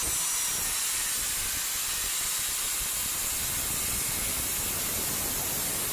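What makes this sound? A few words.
angle grinder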